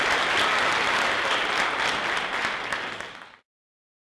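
Audience applauding, thinning out and cut off abruptly about three and a half seconds in.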